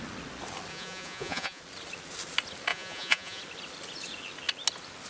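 A few sharp, separate metallic clicks and taps from a ratchet and the shift lever being worked into place on the motorcycle, over a steady outdoor background.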